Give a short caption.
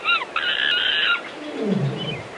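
Jungle animal calls.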